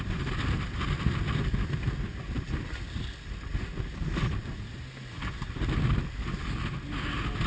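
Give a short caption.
Wind buffeting the microphone on a J/30 sailboat heeled hard in chop, with water rushing and spraying along the hull. The rush swells and eases with the waves.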